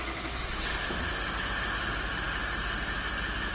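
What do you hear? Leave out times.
Toyota 1VD-FTV 4.5-litre twin-turbo V8 diesel being started for the first time after its injectors were replaced and the fuel system was bled.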